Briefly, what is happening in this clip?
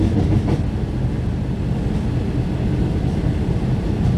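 Passenger-train wheels running over the rails at about 45 km/h on a mountain grade, heard from a coach window: a steady low rumble with irregular clacks from the rail joints.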